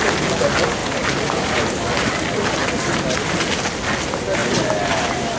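Busy outdoor crowd: indistinct chatter of many voices with the steady shuffle of many footsteps as a procession walks past.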